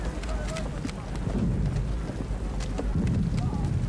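Men's voices and laughter among soldiers crowded together, over a steady hiss of rain, with scattered sharp clicks and knocks of kit.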